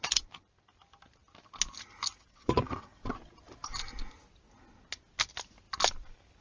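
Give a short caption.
Scattered small clicks and scrapes of a screwdriver and copper wire being worked around a single-pole light switch's screw terminal.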